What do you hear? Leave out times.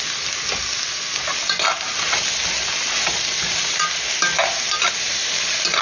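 Sliced carrots, yellow squash and zucchini sizzling as they are stir-fried in olive oil in a nonstick frying pan. A spatula scrapes and knocks against the pan many times at an irregular pace.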